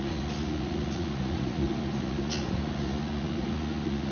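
Steady mechanical hum at a driving range, with three sharp cracks of golf clubs striking balls in neighbouring bays, about half a second, one second and two and a half seconds in.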